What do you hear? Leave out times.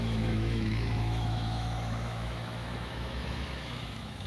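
Motorcycle and small-vehicle engines running close by, passing and idling.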